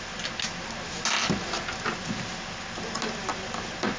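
Metal tweezers and small parts clicking and scraping against the opened smartphone's internals: a few sharp clicks and one louder short scrape about a second in.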